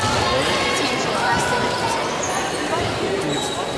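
Indistinct chatter of players and spectators on a basketball court, with a few low thumps, the loudest just after the start.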